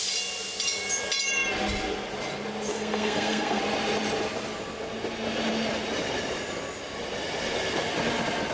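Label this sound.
commuter train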